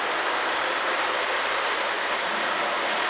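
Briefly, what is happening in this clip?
O gauge model coal train, an MTH RS3 diesel pulling a long string of coal hoppers, running on three-rail track: a steady rolling noise from the wheels and drive, even in level throughout.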